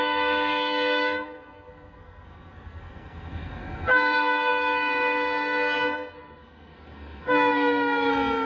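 Indian Railways locomotive horns sounding three long multi-tone blasts, with the low rumble of an approaching train between them. In the last blast the pitch falls steadily as the locomotive passes.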